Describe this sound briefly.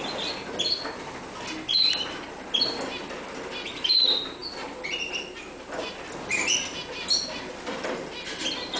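Newly hatched agate canary chick cheeping to beg while being hand-fed from a syringe.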